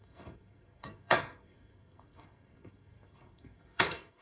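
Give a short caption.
Metal spoon clinking against ceramic plates as food and sauce are scooped from a serving plate onto a plate of rice.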